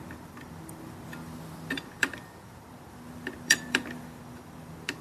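Socket wrench working the clutch spring bolts on a Kawasaki KLX140: about ten sharp metallic clicks and ticks, spaced irregularly, as the bolts are backed off a little at a time against the clutch spring pressure.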